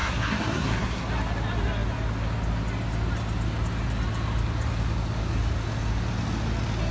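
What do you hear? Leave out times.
City street ambience: a steady low traffic rumble.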